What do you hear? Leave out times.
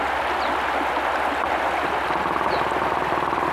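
Shallow mountain stream rippling steadily over gravel and stones.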